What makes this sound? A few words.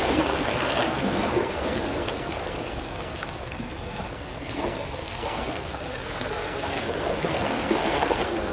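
waves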